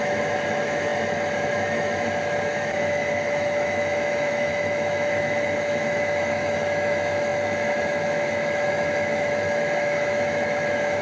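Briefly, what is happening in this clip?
Surface grinder running steadily.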